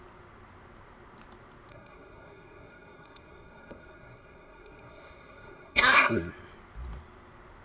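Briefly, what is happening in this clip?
Scattered clicks of a computer mouse and keyboard during photo editing, over a steady faint hum.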